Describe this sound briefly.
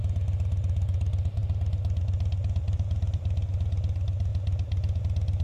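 2007 Harley-Davidson Softail Custom's Twin Cam 96B V-twin idling steadily, with no revving.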